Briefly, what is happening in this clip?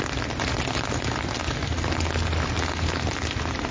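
Steady rain falling, with a continuous patter of drop hits.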